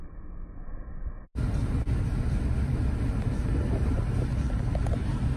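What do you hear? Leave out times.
Loud road and wind noise of a moving car, mostly a deep, steady rumble.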